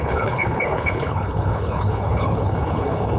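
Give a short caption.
Birds calling.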